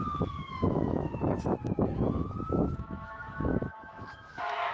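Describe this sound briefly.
Emergency vehicle siren wailing.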